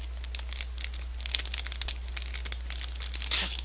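Plastic ice-cream bar wrapper crinkling and tearing as it is pulled open by hand: a run of small crackles with a louder one about three and a half seconds in. A steady low hum runs underneath.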